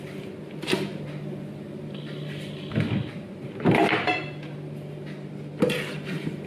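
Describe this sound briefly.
Scattered clicks and light metallic knocks from an old aluminium springform pan being handled as its ring is loosened from the cake, with a knife worked around the inside of the ring.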